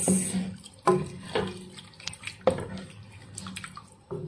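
A wooden spatula moving through chicken pieces in a pot of thick tomato sauce, giving scattered clicks and wet squelches. A hiss stops about half a second in.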